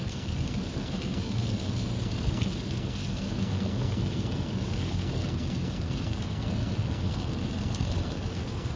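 Steady road noise inside a car at motorway speed on a wet road: a low drone from the engine and tyres, with a constant hiss of tyres throwing up water from the rain-covered surface.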